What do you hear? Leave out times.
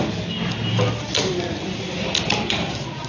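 Knitting needles clicking against each other as stitches are worked: about six sharp, scattered ticks.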